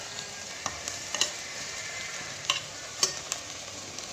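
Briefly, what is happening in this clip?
Perforated metal spatula stirring rice, peas and spices in a pressure cooker, scraping and knocking against the pot with several sharp clinks, over a low steady sizzle from the cooker's contents.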